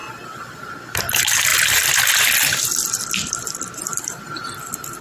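Water poured into a plastic mixing bowl: a light knock about a second in, then a pour of about a second and a half that tails off into a few drips.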